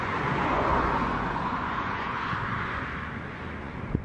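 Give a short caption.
A vehicle passing by.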